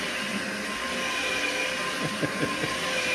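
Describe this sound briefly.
Electric carpet agitating machine running steadily with a constant motor whine.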